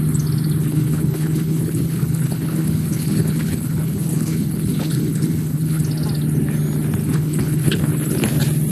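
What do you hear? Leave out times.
A steady low hum that never lets up, with faint scattered ticks and short high chirps over a constant high hiss.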